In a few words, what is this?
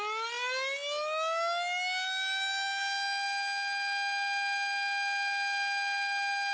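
tornado siren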